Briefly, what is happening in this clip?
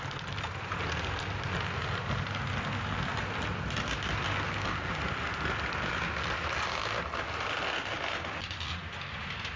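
Model train running on the layout, heard from on board.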